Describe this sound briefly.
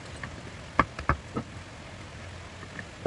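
A hand chisel chopping and paring a wooden knife handle against a wooden block, giving irregular sharp knocks and clicks.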